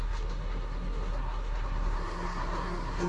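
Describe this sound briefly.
DT-75 crawler tractor's diesel engine running steadily and loudly while the tractor pushes soil with its dozer blade, heard from inside the cab.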